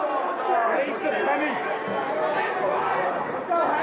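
Several voices shouting and calling over one another during a live rugby match.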